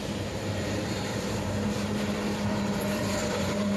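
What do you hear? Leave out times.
Empty covered hopper grain cars rolling past with a steady rumble and rattle of wheels on rail.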